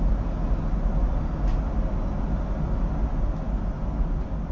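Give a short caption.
Street traffic noise: cars and scooters passing, with a heavy low rumble.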